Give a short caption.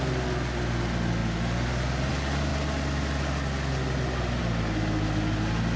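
Yanmar EF393T tractor's diesel engine running steadily while it drives a rear rotary tiller through a wet rice paddy. The engine note dips briefly and recovers several times.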